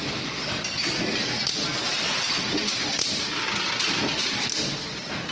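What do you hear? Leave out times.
Hot-forging hexagon-nut production line running: a loud, continuous machinery din with frequent irregular metal clanks and thuds from the feeding and forging press.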